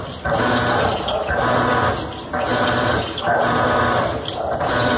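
Washing machine motor running the agitate cycle: a hum in bursts of under a second with short pauses between them, about once a second, as the agitation switches back and forth.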